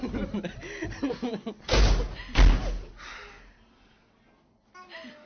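Two heavy thumps close together, about two seconds in and half a second apart, with low voices and a little laughter around them.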